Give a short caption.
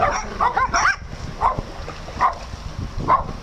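Small dogs barking.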